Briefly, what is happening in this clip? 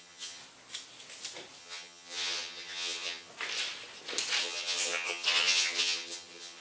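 Claws of an African grey parrot and Bengal kittens clicking and tapping irregularly on a hardwood floor as they walk and play, with a few louder spells of scuffling.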